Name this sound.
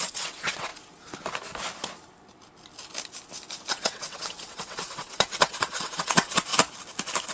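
utility knife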